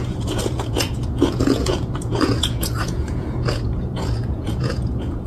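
Crunching and chewing of freeze-dried Sour Skittles: a run of small irregular crackles over a low steady hum.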